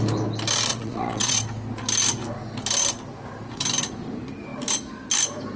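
Socket ratchet wrench clicking in short runs, one run with each back-swing of the handle, about one every second and coming faster near the end, as a motorcycle muffler's mounting bolt is loosened. A steady low hum sits underneath.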